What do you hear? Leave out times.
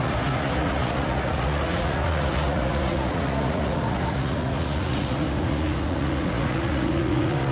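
A field of dirt late model race cars running laps on a dirt oval, their V8 engines loud and continuous, revving up and down in pitch as the cars go around.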